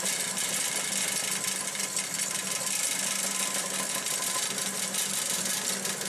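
STAR electric flour mill (grain grinding mill) running and grinding grain, a loud steady grinding rush over a constant motor hum.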